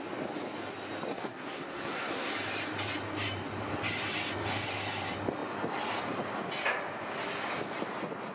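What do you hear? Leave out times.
Freight train rolling past with steady wheel noise and rail clicks.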